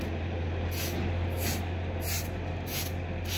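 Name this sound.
broom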